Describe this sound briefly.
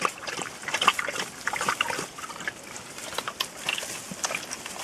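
Rhodesian Ridgeback puppies nursing from their standing mother, a busy run of short wet suckling sounds, along with the mother lapping water from a bowl.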